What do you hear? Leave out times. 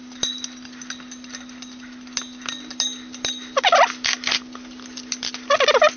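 Brass fittings and plugs on a copper boiler being unscrewed and refitted.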